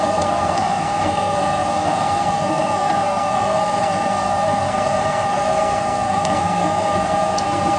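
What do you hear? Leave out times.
Prusa MK4 3D printer fitted with a homemade screw-type pellet extruder, printing the first layer of a part: a steady motor whine, with brief louder rasps several times.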